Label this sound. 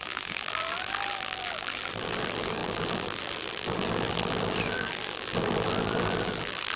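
water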